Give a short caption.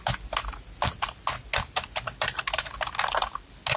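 Fingers tapping and pressing the keys of a laptop keyboard in quick runs of clicks broken by short pauses.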